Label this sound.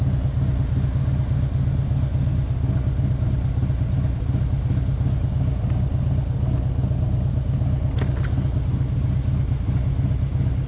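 motorcycle engine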